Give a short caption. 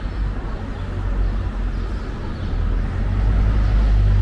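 A heavy vehicle, such as a bus or truck, running past out of sight.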